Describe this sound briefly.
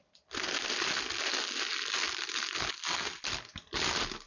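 Thin clear plastic bread bag crinkling and rustling as hands untwist it and pull it open around a sliced loaf.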